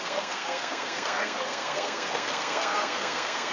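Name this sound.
stream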